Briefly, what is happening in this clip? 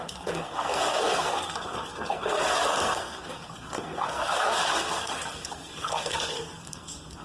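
A few knocks and clatters.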